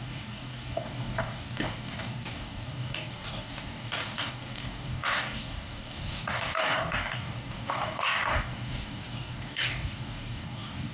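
Paper cups and thin skewers being handled on a tabletop: scattered light taps, rustles and clicks as a skewer is worked through a cup and the cup is set down, with the sharpest clicks coming about two-thirds of the way through.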